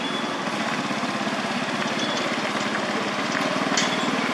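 A small engine running steadily at idle, a low even drone with a fast pulse, with one short click about four seconds in.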